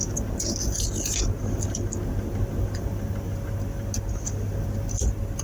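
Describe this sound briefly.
Small plastic clicks, taps and rustling from a clear plastic toy ball being handled and fitted together.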